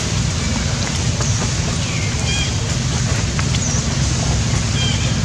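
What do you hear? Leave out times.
Outdoor ambience.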